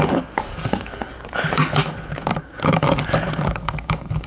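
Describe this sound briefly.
Fingers scratching and rubbing over the plastic ball-tipped pins of a bamboo paddle hairbrush, making dense, fast scratchy clicks. In the later part they give way to quick, even tapping with the fingers on the brush's hollow wooden back.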